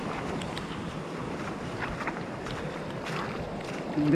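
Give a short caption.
Steady rushing of shallow water running through wet grass, with scattered faint splashes and rustles.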